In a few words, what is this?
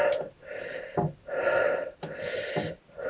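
breathing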